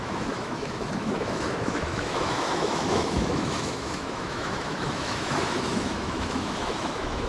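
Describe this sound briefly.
Sea washing and surging against a rocky shore, with wind noise on the microphone.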